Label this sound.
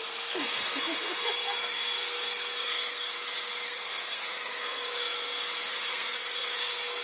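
vacuum cleaner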